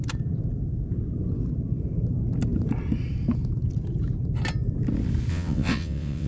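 Sharp clinks and knocks of a metal mess tin and its wire handle being handled, heard about five times, over a steady low rumble.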